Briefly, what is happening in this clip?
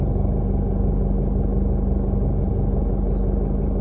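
2020 Isuzu's engine idling steadily, heard inside the cab as a low hum and rumble. A couple of faint clicks come as the steering wheel is turned.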